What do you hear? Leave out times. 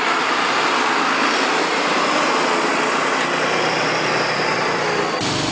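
Truck engine running steadily.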